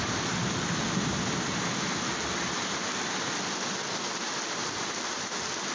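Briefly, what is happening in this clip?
Heavy downpour: a steady hiss of rain pouring onto trees, ground and puddles.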